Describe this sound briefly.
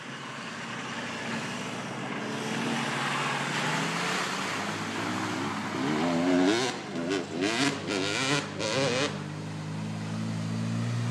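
Off-road 4x4's engine working through mud and water, with a rising rush of noise as it ploughs in.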